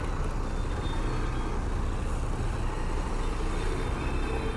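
Steady road-traffic noise with the rumble of engines around a motorcycle in heavy traffic.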